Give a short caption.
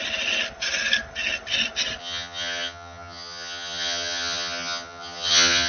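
Wood lathe.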